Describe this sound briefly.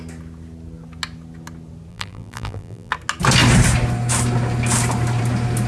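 A few light clicks over a fading hum.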